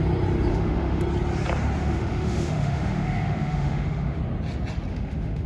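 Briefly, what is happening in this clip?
Steady low vehicle rumble.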